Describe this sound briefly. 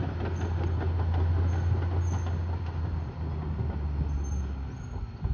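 Caterpillar D6R XL bulldozer's diesel engine working hard at a steady high speed.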